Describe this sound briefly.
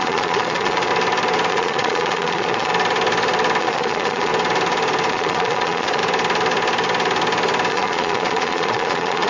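Home-movie film projector running: a steady, unchanging mechanical whir and chatter from its motor and film transport, with several constant hums.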